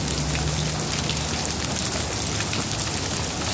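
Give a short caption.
Light, steady patter of wet snowfall and drips landing on the wet pavement, leaves and snow, made up of many small scattered ticks.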